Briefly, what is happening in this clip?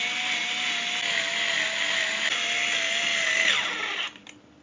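Clicks and knocks of plastic tool parts being handled.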